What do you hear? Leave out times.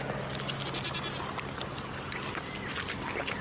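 Goats bleating while being hand-fed, with a few sharp clicks as they bite at the fruit.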